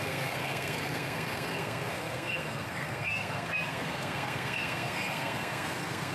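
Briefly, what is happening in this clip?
Street traffic din from many motorbikes running along a crowded road, a steady low engine hum under an even noise.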